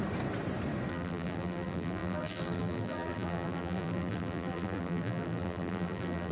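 Steady background din of an exhibition hall, a low rumble with no clear voices, with one short sharp hiss close to two and a half seconds in.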